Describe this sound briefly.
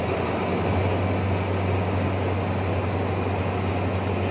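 Iseki rice combine harvester's diesel engine running steadily while the machine crawls on its tracks through deep mud, a loud low hum over a dense mechanical clatter.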